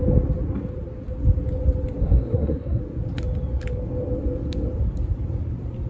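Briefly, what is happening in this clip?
Pruning shears being worked into a thick triangle cactus stem.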